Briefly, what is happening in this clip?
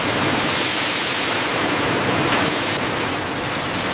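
Steady rush of water pouring and spraying through a washing line.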